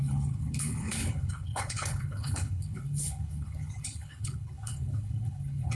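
Scattered small clicks and knocks of metal and plastic parts being handled and fitted together while a grinder chainsaw attachment is assembled by hand, over a steady low background hum.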